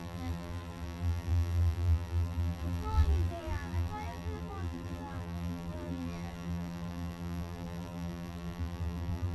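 Steady low rumble of an idling vehicle engine, with faint voices talking in the background around the middle.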